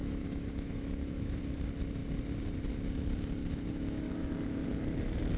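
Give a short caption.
Motorcycle engine running steadily at freeway cruising speed, heard from on the bike, under heavy wind rumble buffeting the microphone.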